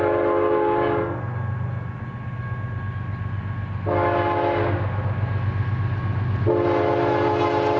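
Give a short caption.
BNSF diesel locomotives sounding their air horn in three blasts (long, short.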